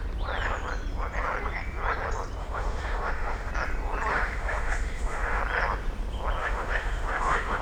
Königsheide, Berlin - frog concert
Berlin Königsheide, remains of an ancient forest, little pond with many frogs, and many Long-tailed tits (german: Schwanzmeise) in the oak trees.
(Sony PCM D50, Primo EM172)
Berlin, Germany, 4 June 2018